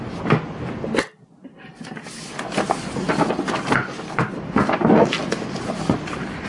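Sheets of paper rustling and sliding as they are handled and put into a ring binder, with several light clicks and taps from the binder and pages.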